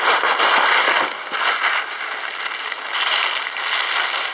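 Paper gift bag and wrapping rustling and crinkling as a gift is pulled out, loudest for about the first second, then softer crinkles.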